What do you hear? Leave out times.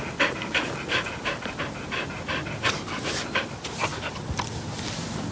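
A dog panting faintly in quick, short breaths.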